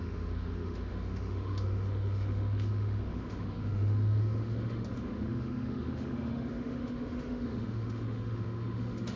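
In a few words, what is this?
road traffic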